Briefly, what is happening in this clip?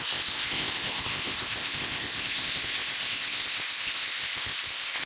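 Audience applause, loud and steady.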